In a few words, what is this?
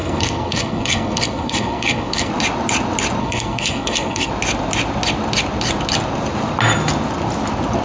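knife sharpening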